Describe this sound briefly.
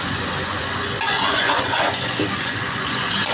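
A spatula stirring and scraping spice-coated papaya and potato cubes around a metal karai as they are stir-fried (kosha) in the spice paste.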